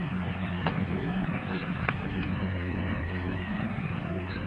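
A steady low machine hum, with a few faint sharp clicks.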